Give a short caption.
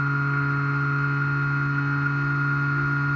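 Skywalker model plane's electric motor and propeller whining steadily in flight, heard onboard with a low wind rumble.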